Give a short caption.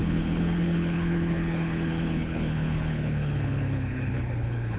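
Honda FourTrax 300 ATV's single-cylinder engine running while riding, its pitch rising and falling with the throttle.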